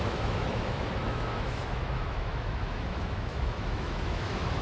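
Steady wind noise on the microphone, with the wash of small waves breaking on rocks and a sandy beach below.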